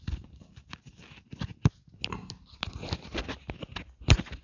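Handling noise from a clip-on lavalier microphone being unclipped from clothing and handled: fabric rustling and scraping against the mic, broken by sharp knocks, the loudest about four seconds in.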